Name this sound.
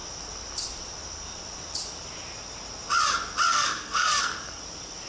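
bird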